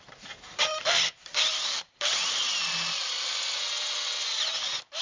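Cordless drill running in a few short bursts, then one steady run of about two and a half seconds, drilling a hole through a plastic sill cover into a piece of wood beneath.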